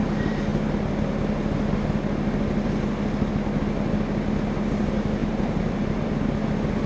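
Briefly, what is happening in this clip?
A ferry's engines droning steadily, a low hum under an even wash of wind and water noise.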